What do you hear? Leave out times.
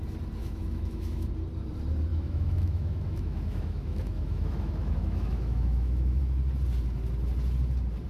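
Scania N230UD OmniCity bus under way, heard from inside: its diesel engine and ZF automatic gearbox running with a heavy low rumble, the engine note rising and falling. Occasional short knocks come from the body.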